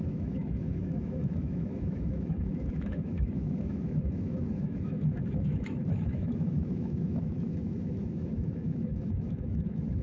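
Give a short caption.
Jet airliner taking off, heard from inside the cabin: the engines at takeoff power and the wheels on the runway make a steady, loud, deep rush of noise.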